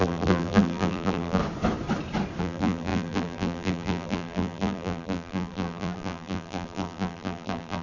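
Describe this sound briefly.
LMS Black Five 4-6-0 steam locomotive No. 5428 starting away.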